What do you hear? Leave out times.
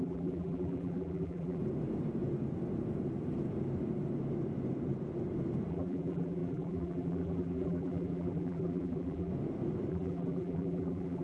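Steady cabin noise inside a Boeing 737-800 airliner during descent, heard from a rear seat: the rush of airflow and the engines' hum with a constant low drone, unchanging throughout.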